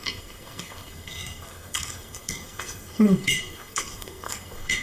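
Eating sounds of spaghetti: a fork clicking and scraping on a plate and wet chewing and slurping mouth sounds, in scattered short clicks. A brief low hum of voice comes about three seconds in.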